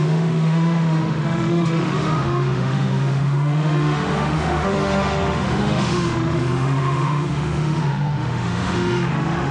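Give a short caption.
Banger race car's engine running loud, heard from inside its stripped-out cabin, with its note wavering up and down.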